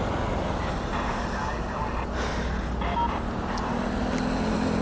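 Wind rushing over the microphone of a moving Honda Airblade scooter, with its engine running underneath; about four seconds in, a steady low engine hum grows louder.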